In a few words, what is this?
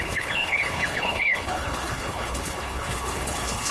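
bird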